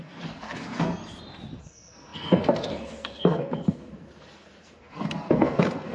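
A large plastic feed bin being dragged and slid off a wooden pallet across a trailer bed: scraping, with several sharp knocks where it bumps and drops.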